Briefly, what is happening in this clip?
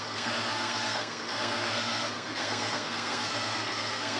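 Woodworking machine running steadily as a board is fed through it, a motor hum under a loud hiss of cutting.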